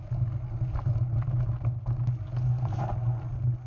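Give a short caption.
Mountain bike riding over a rough dirt singletrack: wind rumbling on the bike-mounted camera's microphone, with scattered knocks and rattles from bumps in the trail.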